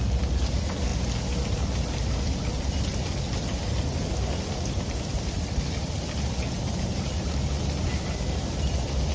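Freezing rain falling steadily, with many fine ticks of drops striking hard surfaces over an even hiss and a low steady rumble underneath.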